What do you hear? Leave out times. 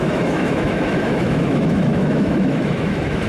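Steam-hauled train behind class 50 locomotive 50 3673 running at speed, heard from an open carriage window: a loud, steady rolling noise of wheels on rail.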